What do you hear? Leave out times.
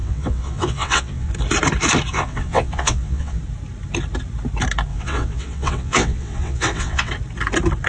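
Origami paper crinkling and rustling under the fingers as a folded flap is gently opened and turned inside out, a faint run of irregular small crackles and rustles.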